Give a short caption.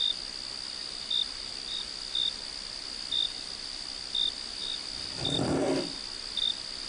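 Crickets chirping: a steady high trill with short chirps scattered irregularly over it, faint throughout. A few brief sharp clicks and knocks stand out over it.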